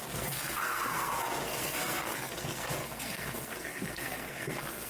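Chopped tomatoes sizzling and bubbling as they fry in a pan, with a wooden spatula stirring and knocking against the pan a few times.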